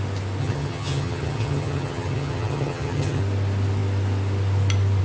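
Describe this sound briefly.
Cumin seeds sizzling in hot oil in an iron kadai, with a faint hiss and a few scattered pops. A steady low hum, louder than the sizzle, runs underneath.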